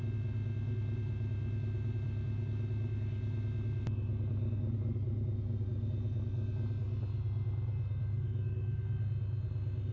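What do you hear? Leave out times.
Turbocharged Fox Body Ford Mustang V8 started through a full 3-inch dual exhaust with Borla XS straight-through mufflers. A loud electric fuel pump whines briefly as it primes, the starter cranks.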